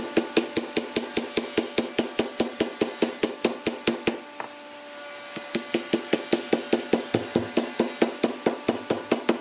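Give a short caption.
Wooden mallet tapping wooden shape pieces down into fitted holes in a wooden block.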